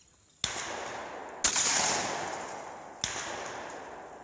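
Shotgun shots fired at sporting clays: three sharp reports, the loudest about one and a half seconds in, each followed by a long rolling echo that fades away.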